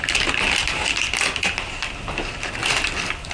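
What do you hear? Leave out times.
Paper crinkling and rustling as a sandwich is unwrapped from its paper wrapping.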